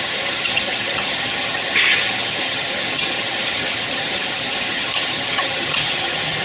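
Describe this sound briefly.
Light metallic clicks and clinks as the lid of a Quadrajet four-barrel carburetor is fitted and seated onto the carburetor body.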